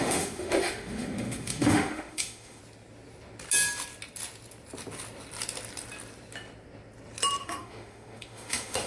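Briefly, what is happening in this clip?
Serving utensils scraping and clinking in a glass salad bowl as spinach salad with croutons is lifted out into a small ceramic bowl.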